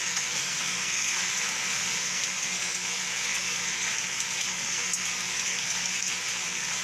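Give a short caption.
Steady aquarium running noise: a pump's low hum under a continuous hiss of water splashing and bubbling at the surface.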